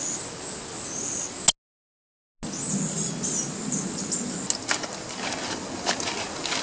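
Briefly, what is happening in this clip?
Dry grass and vine being handled and woven into a fish basket: rustling and crackling in several short clips split by brief silences, over a steady high-pitched whine.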